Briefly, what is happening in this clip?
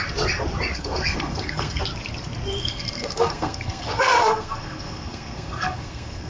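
A mixed flock of young chickens and ducks calling: runs of rapid, high, repeated peeps and clucks.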